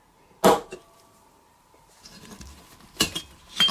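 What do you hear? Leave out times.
Small metal parts and hand tools clicking and clinking against an aluminium piston and its wrist pin circlip, while the circlip is worked in the pin bore with a pick.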